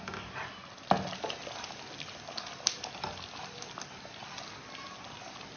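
Wooden spoon stirring thickening tomato ketchup in a non-stick pan, with a few sharp knocks of the spoon against the pan, the loudest about half a second in, over faint bubbling of the simmering sauce.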